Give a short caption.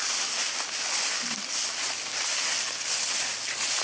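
Several people's footsteps crunching and rustling through dry fallen leaves while walking, as an uneven crackling shuffle.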